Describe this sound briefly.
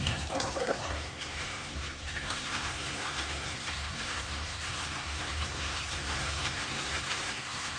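Kitchen tap running steadily into a sink while bunches of komatsuna leaves are swished and rinsed under the stream.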